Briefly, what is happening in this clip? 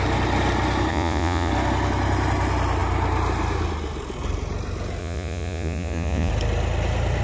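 Fiat 480 tractor's three-cylinder diesel engine running steadily while the tractor pushes soil with a front blade.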